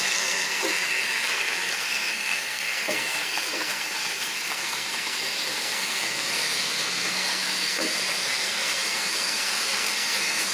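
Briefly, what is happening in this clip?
Model railway trains running on the layout: a steady whir of small electric motors and wheels on track, with a few sharp clicks.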